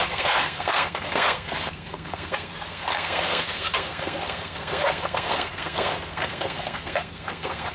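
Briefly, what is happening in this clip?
Cotton half-width obi rustling and swishing in many short brushes as it is pulled and wrapped around the waist by hand, over a steady low hum.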